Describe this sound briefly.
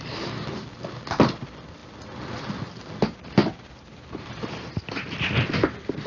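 Irregular knocks and rustling from a cardboard gift box being handled and opened.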